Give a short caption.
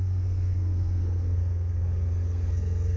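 Turbocharged Honda D16Z6 engine heard from inside the Del Sol's cabin, revving up hard through two gears with a shift between.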